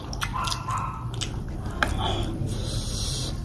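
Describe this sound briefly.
Close-miked eating sounds: wet chewing, lip smacks and slurping of momos and noodles, with many short clicks and brief slurps over a low steady hum.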